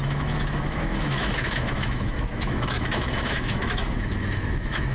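Volvo 240 rally car's engine pulling hard, heard from inside the cabin, its note sagging a little about three and a half seconds in and climbing again near the end. A few sharp clicks or knocks from the car, the clearest about four and a half seconds in.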